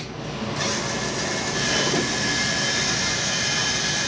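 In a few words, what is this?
vent fan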